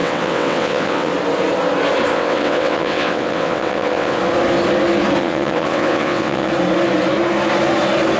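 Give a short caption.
Dirt late model race cars running together around the oval, their V8 engines loud and continuous. The pitch rises and falls as cars accelerate and pass.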